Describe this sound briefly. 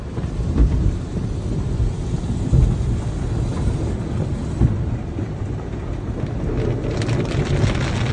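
Automatic car wash heard from inside the car.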